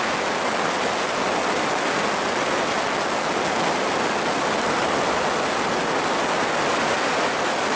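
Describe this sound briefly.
Heavy downpour.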